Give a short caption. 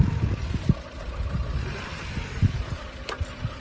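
Suzuki Jimny's engine running at low revs as the 4x4 crawls along a muddy ditch bank, with a few knocks from the chassis.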